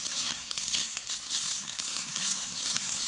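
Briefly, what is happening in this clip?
Wire-feed arc welding on a steel tank.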